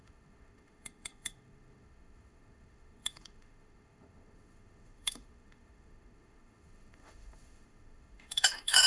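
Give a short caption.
Metal teaspoon clinking against a small ceramic cup as it is stirred.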